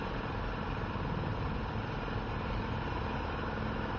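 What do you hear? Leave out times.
Street traffic.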